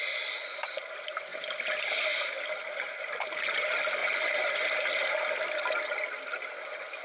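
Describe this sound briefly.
Scuba diver breathing through a regulator underwater, heard through a camera housing.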